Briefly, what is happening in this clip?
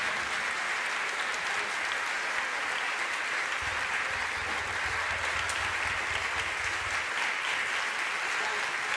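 Audience applause, a dense steady clapping that holds at one level without letting up.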